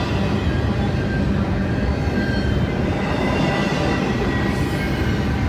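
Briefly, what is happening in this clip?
Double-stack container freight train cars rolling past, a steady rumble and clatter of steel wheels on the rails with thin high squealing tones from the wheels.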